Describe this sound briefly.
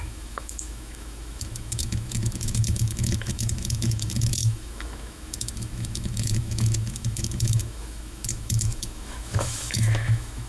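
Paper clips worn as fingernails scratching and tapping on a microphone's metal mesh grille.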